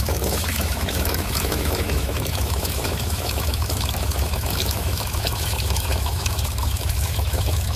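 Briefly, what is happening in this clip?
Water pouring in a steady stream into a red plastic screened funnel set in the bung of a blue 55-gallon plastic drum, splashing and bubbling as the funnel fills.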